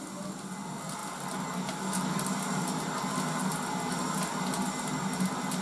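Coal fire in the firebox of a BR Standard 4MT 2-6-4T steam tank locomotive crackling sharply through the open firehole, over the steady rumble and hiss of the cab.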